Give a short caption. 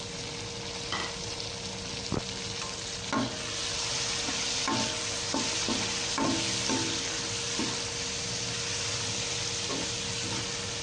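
Tomatoes and onions sizzling in hot oil in a metal wok while a metal spoon stirs them, clinking and scraping against the pan many times.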